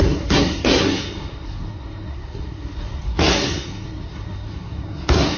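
Boxing gloves punching leather focus mitts: a quick three-punch combination, then two single punches a couple of seconds apart, each a sharp smack that echoes briefly.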